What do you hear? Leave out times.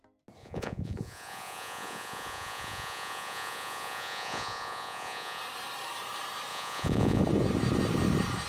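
Electric heat gun running, a steady fan whir and rush of hot air.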